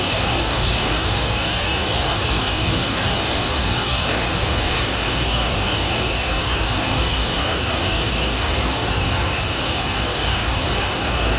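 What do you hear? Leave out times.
Steady chorus of night insects such as crickets, a continuous high-pitched trilling that does not change.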